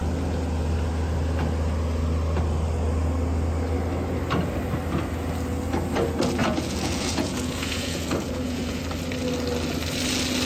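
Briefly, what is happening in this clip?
Tracked excavator's diesel engine running steadily while its steel bucket scrapes and scoops crushed stone chips, with several sharp knocks of metal on stone.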